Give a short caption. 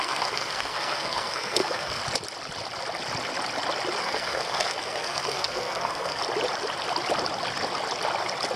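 Water streaming steadily over and through a beaver dam, a constant rushing hiss, with a few short knocks scattered through it.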